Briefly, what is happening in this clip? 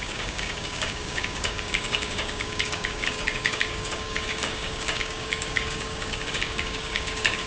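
Fast typing on a mechanical keyboard with Gateron optical switches: a rapid, uneven stream of key clicks with occasional louder strokes.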